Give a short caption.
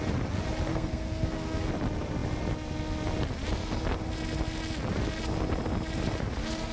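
3DR Solo quadcopter's motors and propellers humming under heavy wind noise, the pitch dipping and wavering again and again as the drone, unstable and out of contact, drifts down.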